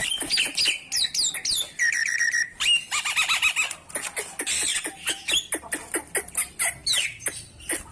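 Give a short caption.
Caged Javan myna (jalak kebo) chattering without a break: a fast run of clicks, harsh squawks and short whistles that rise and fall.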